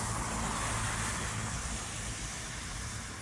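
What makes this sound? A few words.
car tyres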